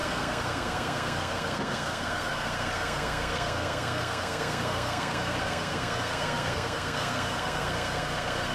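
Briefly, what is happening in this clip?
Commercial gas wok burners running at full flame: a steady, loud rushing noise, with a few light clinks of a metal ladle against the wok.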